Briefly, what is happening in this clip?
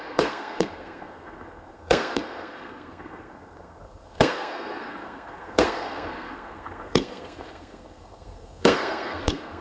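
Cutting Edge Fireworks 'Rock Your World' consumer cake firing shot after shot.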